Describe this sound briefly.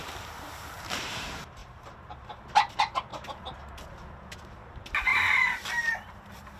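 Chickens clucking.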